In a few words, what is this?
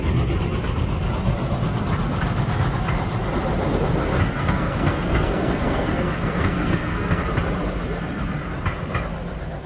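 steam train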